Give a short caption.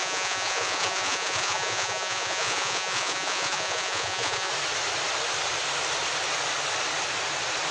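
Muddy floodwater rushing fast down a canal swollen by heavy rain, a steady, even rush of turbulent water.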